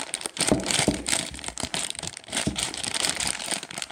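Black plastic foil blind bag crinkling as it is handled, with dense, irregular crackles throughout and a couple of dull bumps from the figure inside.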